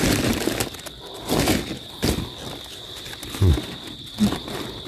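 Dry leaf litter rustling and crunching in a few short bursts during the first couple of seconds as the forest floor is handled or stepped on, over a steady high-pitched insect drone.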